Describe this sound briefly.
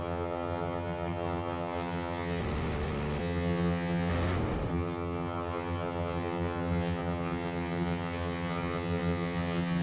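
Outlaw dirt kart engines at race speed. The engine note climbs.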